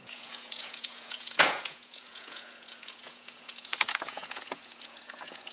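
Hot bacon sizzling and crackling in its own grease, with a sharper pop about one and a half seconds in and a flurry of crackles around four seconds.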